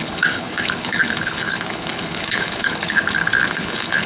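Sliced onions and ginger-garlic paste sizzling steadily in hot oil in a pot, with several sharp clicks and scrapes of a spoon scraping paste from a small ceramic ramekin into the pan.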